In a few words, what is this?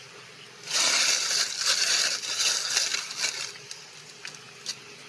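leaf litter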